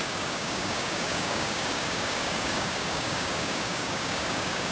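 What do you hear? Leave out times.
Steady rush of white water: the Göta älv, released through dam spillway gates, pouring down a rocky gorge in rapids.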